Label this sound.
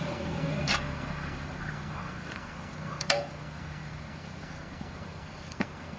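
spoon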